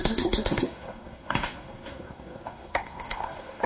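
Metal kitchen utensils clinking: a quick run of rapid light taps with a ringing tone in the first second, then a single sharp clink about one and a half seconds in, and a few faint knocks near the end.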